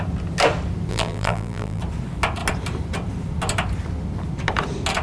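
Scattered light clicks and ticks of a 10 mm wrench working the bracket bolts on a plastic truck grille, about nine in all at uneven spacing, the sharpest about half a second in, over a steady low hum.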